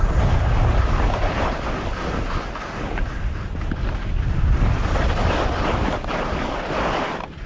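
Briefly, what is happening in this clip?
Skis hissing over snow in repeated surges, under heavy wind buffeting on the camera microphone.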